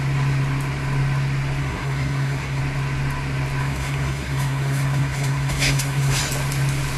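A steady low mechanical hum, with a few light clinks and scrapes of a steel spoon and spatula against an aluminium kadai as spice powder is mixed into the stuffing, mostly about five and a half to six and a half seconds in.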